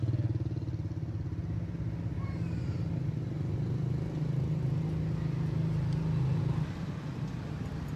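A motor vehicle engine running steadily with a low hum, which drops away about six and a half seconds in.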